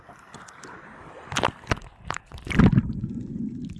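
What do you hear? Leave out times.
Seawater lapping and splashing around a camera held at the surface.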